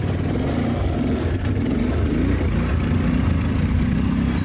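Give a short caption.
Quad bike engine running loud and steady, its pitch wavering slightly.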